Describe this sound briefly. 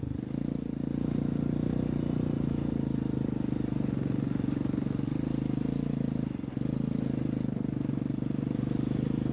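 Quad bike (ATV) engine running with a steady low drone, dipping briefly now and then.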